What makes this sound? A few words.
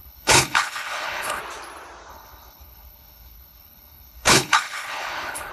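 rifle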